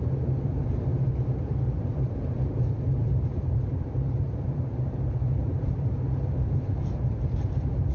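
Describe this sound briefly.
Low, steady cabin drone of an ATR 42-600's Pratt & Whitney PW127M turboprop engines and propellers, heard inside the cabin at a window seat beside the propeller as the aircraft rolls on the ground after landing.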